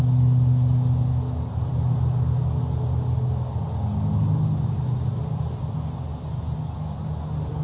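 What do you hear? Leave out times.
Outdoor ambience: a steady low rumble with many faint, very short, high-pitched chirps scattered through it. No grouse drumming is heard.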